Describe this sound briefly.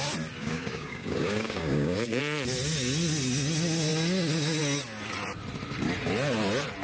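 Tom Morgan Racing YZ315 stroker two-stroke dirt bike engine revving hard, its pitch climbing and falling again and again as the throttle is opened and chopped, with short drops in between.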